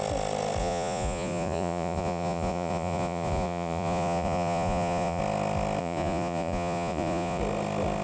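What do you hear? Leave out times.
Electric air compressor running steadily, inflating a car tyre that has just been sealed with a rubber puncture plug. It starts abruptly.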